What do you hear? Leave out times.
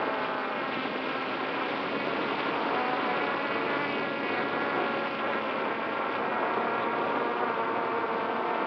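FPV quadcopter's electric motors and propellers buzzing, heard from the drone's onboard camera, with several pitches drifting up and down as the throttle changes.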